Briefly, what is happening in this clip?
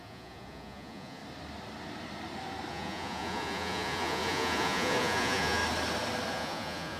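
BOYO self-propelled corn combine harvester's diesel engine driving past at speed.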